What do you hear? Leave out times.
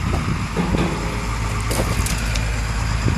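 A heavy diesel engine, most likely the excavator doing the lift, running steadily throughout.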